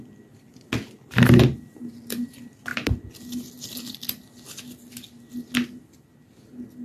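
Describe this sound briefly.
Fresh rose being trimmed by hand.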